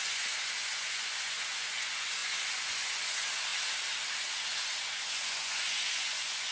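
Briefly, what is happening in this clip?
Raw minced beef frying in olive oil in a hot pan.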